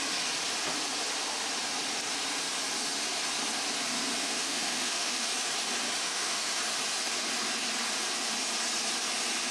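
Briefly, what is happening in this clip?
Saddle tank steam locomotive No. 49 standing with its safety valves blowing off.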